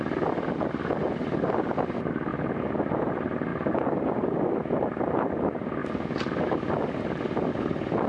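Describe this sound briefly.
Boat engine running steadily at cruising speed, a continuous fast chugging throb.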